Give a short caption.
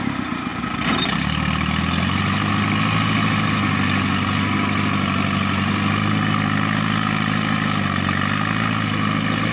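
Farm tractor's diesel engine running under load while it pushes wet clay with a front blade.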